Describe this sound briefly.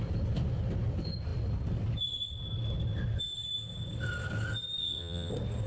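Double-shaft shredder crunching a red clay brick between its hooked cutter blades, with a loud low rumble.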